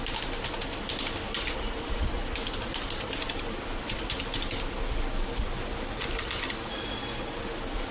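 Computer keyboard typing: quick keystrokes in four short bursts with pauses between them, over a faint steady hum.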